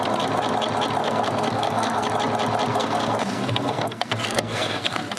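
Domestic electric sewing machine stitching rapidly through fabric, the needle running at an even fast pace, then stopping about four seconds in, followed by a couple of sharp clicks.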